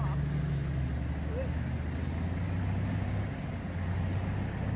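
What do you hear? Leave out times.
Off-road vehicle engines running at low revs while crawling through mud and ruts.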